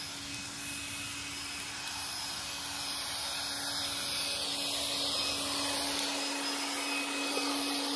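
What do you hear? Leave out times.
Cordless leaf blower running.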